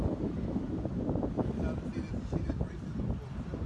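Wind buffeting the phone's microphone: a loud, uneven low rumble with gusty thumps.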